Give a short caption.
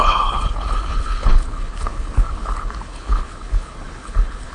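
Rustling and knocking of clothing and gear against a body-worn camera while walking up a gravel bank.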